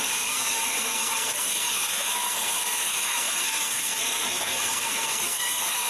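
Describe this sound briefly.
Vertical band sawmill running and ripping a log lengthwise: a steady, bright hiss and whine of the band blade in the wood, with a few short knocks.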